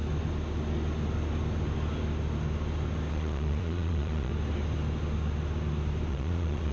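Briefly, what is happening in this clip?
Cessna 172's engine and propeller running steadily in flight, a constant low drone heard inside the cabin.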